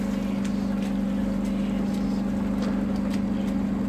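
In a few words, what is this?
boat engine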